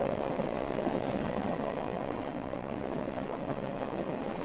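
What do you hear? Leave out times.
Norfolk Southern RoadRailer train of Triple Crown trailers on rail bogies rolling past.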